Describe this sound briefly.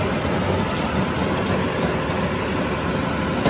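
Mack LR rear loader garbage truck running steadily, with scattered knocks and clanks over the engine note.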